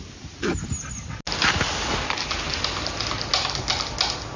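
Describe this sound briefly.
Two small ponies galloping over grass.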